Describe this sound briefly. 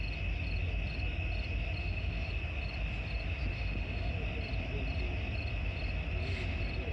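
Crickets chirping steadily in a continuous night chorus, over a low rumble that slowly grows louder.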